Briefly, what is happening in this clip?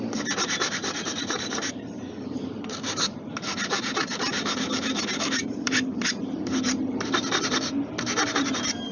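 Rasping hand strokes of filing or sanding on a steel screwdriver shaft clamped in a vise, coming in runs with short pauses between them.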